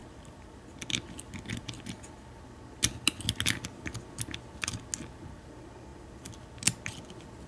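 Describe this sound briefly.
American Lock 1100 padlock being single-pin picked: irregular light metallic clicks and ticks as the pick lifts the pins and the tension wrench shifts in the brass cylinder.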